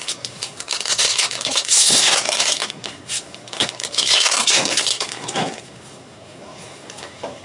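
Foil booster pack wrapper crinkling and crackling as it is handled and opened, in several bursts that die down over the last two seconds.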